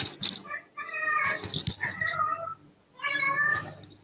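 A cat meowing: a short call, then two long, wavering meows, with a sharp click between them.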